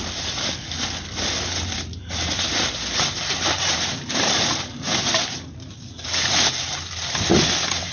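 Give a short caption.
Thin plastic wrapping crinkling and rustling as it is pulled and bunched off an electric guitar.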